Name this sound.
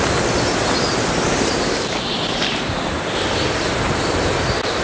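wind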